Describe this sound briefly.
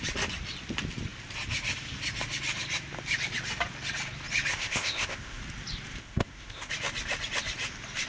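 A knife scraping the scales off a fish on a wooden board, in quick repeated strokes.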